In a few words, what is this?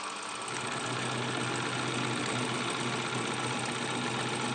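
milling machine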